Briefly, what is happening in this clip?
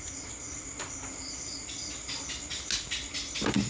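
Crickets chirping faintly and steadily in the background. A few sharp clicks and short knocks and rustles come from hands handling the drill's plastic battery housing and a hand tool.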